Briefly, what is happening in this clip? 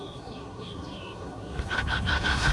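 Guanaco alarm calls.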